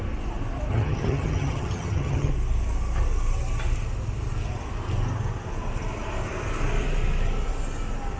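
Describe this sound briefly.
Street traffic at close range: car engines running and moving slowly through a crossing, a steady low rumble, with passers-by talking.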